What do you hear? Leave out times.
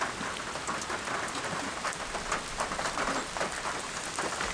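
Rain falling steadily on waterlogged grass and puddles.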